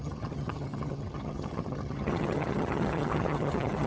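A large wok of pork-trotter and white-radish soup boiling hard: a steady bubbling crackle that gets louder about halfway through. A light clink of the metal lid being set down comes at the very start.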